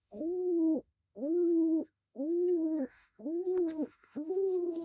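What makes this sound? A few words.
pigeon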